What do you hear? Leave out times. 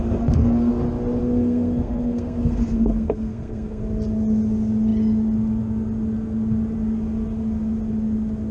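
A kayak's electric motor whines steadily as it drives the boat.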